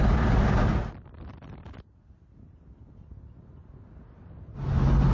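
Car cabin noise while driving: a steady rumble of road and engine. It cuts out to near silence about a second in, for roughly three and a half seconds, then comes back with a steady low engine hum.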